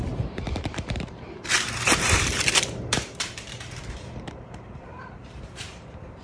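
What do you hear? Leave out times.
Cats playing with a cardboard box and a small ball on a hardwood floor: scattered light knocks and clicks.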